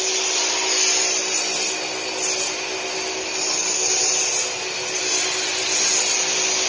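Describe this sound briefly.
Electrical wires being pulled through metal ceiling framing, rubbing and scraping against it in a continuous rasp broken by sharper scrapes.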